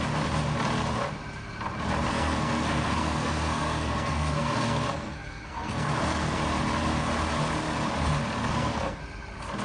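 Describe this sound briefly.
Drum concrete mixer running steadily.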